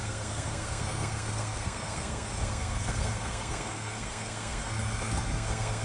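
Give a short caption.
Xbull 13500 electric winch motor running steadily as it reels in the last few feet of line, held taut by hand.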